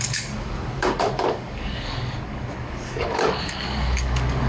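A few sharp metallic clicks and clacks from steel locking pliers being handled and brought up to a spring hose clamp on a radiator hose: one near the start, a quick cluster about a second in, and another about three and a half seconds in. A low rumble builds near the end.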